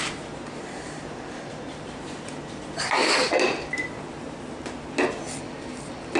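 Small toy pots and lids knocking and clattering in a few separate bursts, the loudest about three seconds in.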